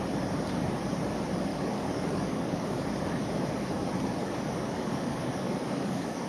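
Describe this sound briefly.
Steady rushing outdoor noise.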